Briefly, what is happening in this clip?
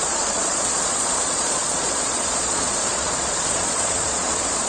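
Ornamental fountain's tall jets and small nozzles splashing steadily into the basin: a continuous hiss of falling water.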